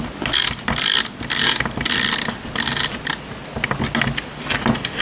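Small screwdriver turning in the fixing on the film-advance lever of a Kodak Retina Ia camera to tighten it: a series of short scraping rasps about half a second apart, with small metallic clicks.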